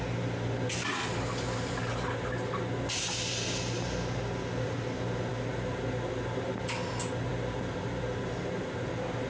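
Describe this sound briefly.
Toilet in a Long Island Rail Road M7 railcar restroom being opened and flushed: the lid clacks up, a couple of sharp knocks, and bursts of water hissing into the stainless steel bowl. A steady hum of the railcar runs underneath.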